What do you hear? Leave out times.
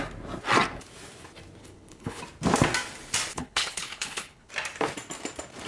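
Close handling sounds of unboxing: cardboard box and plastic packaging knocking, rustling and clattering as a Phomemo thermal label printer and its cables are taken out.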